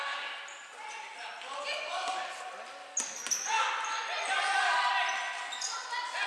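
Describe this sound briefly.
Gymnasium basketball game: players and spectators calling out, with the ball bouncing on the hardwood floor.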